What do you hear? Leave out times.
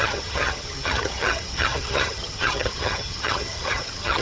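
Big topwater musky tail bait being reeled across calm water.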